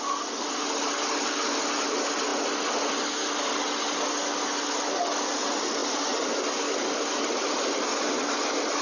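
Electric pressure washer running: the steady hum of its 1800 W motor and pump under the loud hiss of a high-pressure water jet spraying against brick.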